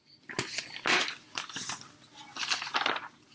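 Pages of a large paperback picture book rustling and crackling as the book is lowered and a page is turned. There is one sharp crack about half a second in, the loudest sound, then a few shorter rustles.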